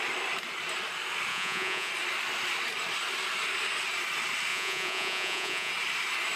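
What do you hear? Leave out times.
Rail zip line trolley rolling along its metal rail: a loud, steady rushing hiss that runs on without a break.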